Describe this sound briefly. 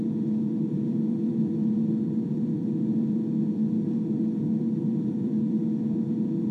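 Vacuum cleaner switched on.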